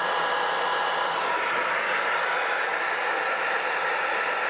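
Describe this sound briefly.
Paint-stripper heat gun running steadily, its fan blowing hot air onto heat-shrink tubing over wire ends.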